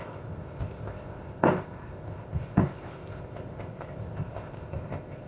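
Chopped onions in oil stirred with a plastic spatula in a frying pan, the spatula scraping and knocking against the pan twice, about one and a half and two and a half seconds in.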